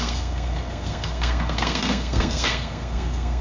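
Soft handling sounds of wet pretzel dough being placed and shaped on a parchment-lined baking sheet: a few brief rustles and scrapes, over a steady low hum.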